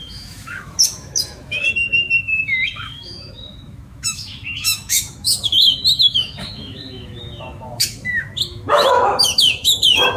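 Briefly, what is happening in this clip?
Male oriental magpie-robin singing to call a female: a run of short, varied whistled phrases with notes sliding up and down, broken by sharp clicks.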